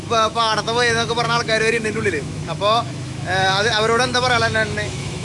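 A man talking over the steady low hum of street traffic and motorcycle taxis.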